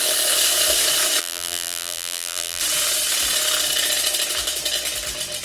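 Tabletop prize wheel spinning, its pointer clicking rapidly over the pegs. The clicks slow and fade as the wheel coasts toward a stop near the end.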